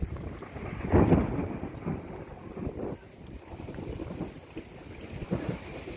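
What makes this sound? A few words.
wind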